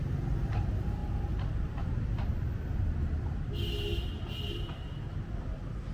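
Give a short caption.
Steady traffic on a wet city street: passing cars and motorbikes making a continuous low rumble.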